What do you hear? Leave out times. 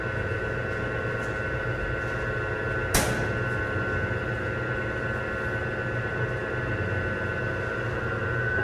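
Stokes Model 21 single-arm mixer running empty.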